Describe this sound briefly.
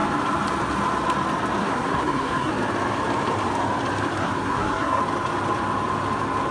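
Motorised grape destemmer running steadily while whole bunches are fed into it: a constant machine hum over a rattling, rushing noise.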